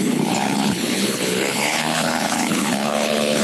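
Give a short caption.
Trail motorcycle engines running under hard load up a steep dirt climb.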